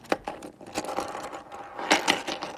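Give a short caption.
Articulated 3D-printed plastic dragon being handled on a wooden table: its plastic segments clicking and rattling, with a few sharper knocks against the wood.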